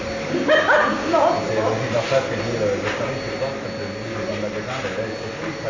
Tours, France - Noisy morning in the Cordeliers street
On a sunny sunday morning, bars and restaurants are slowly opening. Tenants clean the places. Peole are discussing with coffee, on a noisy atmosphere near the bakery. It's a lovely morning in the old city of Tours.
13 August 2017